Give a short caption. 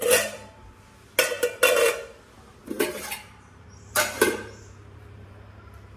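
Metal cooking pots, lids and plates handled on a stovetop: about five bouts of clanking and clinking as lids are lifted and set down.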